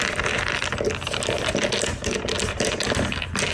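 Light, irregular clicks and taps of a metal pulley wheel and its fittings being handled and fitted in a drill-powered pulley.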